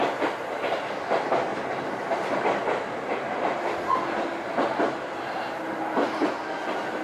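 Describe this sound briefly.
Chichibu Railway 6000 series electric train heard from inside the passenger cabin.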